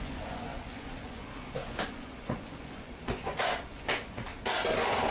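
Metal kitchen utensils clinking and clattering against a plate and frying pan: a few light clicks, then louder sharp clatters about three and a half and five seconds in, over a low steady background.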